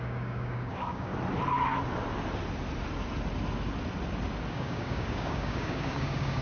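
Car engines running steadily at low speed in traffic, with a short tyre squeal about one and a half seconds in.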